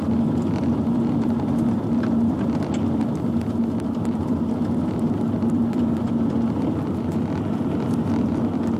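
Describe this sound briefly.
Hail pelting the roof and windscreen of a moving car, heard from inside the cabin as a dense patter of sharp, irregular hits over a steady low drone of engine and road noise.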